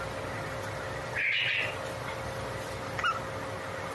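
Budgerigar calling: a short chirping call about one and a half seconds in, then a single brief chirp near the end, over a faint steady hum.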